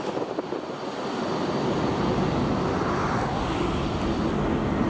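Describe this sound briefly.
Boeing 787-8 airliner's Rolls-Royce Trent 1000 jet engines running as it moves along the runway.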